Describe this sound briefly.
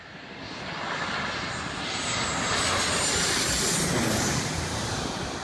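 Twin-engine jet airliner on final approach, gear down, flying low directly overhead.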